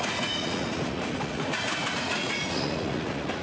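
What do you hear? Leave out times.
Freight train of covered hopper cars rolling past at close range: a steady rumble of steel wheels on rail.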